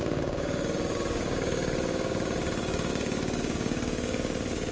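Small engine of a ride-on scale diesel-outline locomotive running steadily as the train passes, a rapid even chugging.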